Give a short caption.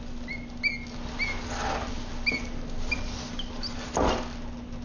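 Quail chick peeping.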